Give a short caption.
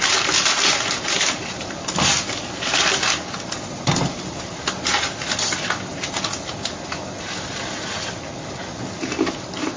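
Kitchen handling noises: irregular clicks and knocks over a low steady hiss.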